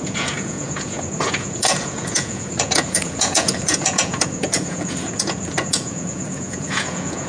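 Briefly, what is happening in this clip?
Metal hand tools clinking and clattering, as if someone is rummaging through them during a car repair.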